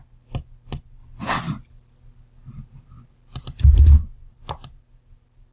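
Computer mouse and keyboard clicks in a small room: a few single clicks, a soft breath about one and a half seconds in, then a louder cluster of clicks with a low thump around four seconds, and two more clicks shortly after.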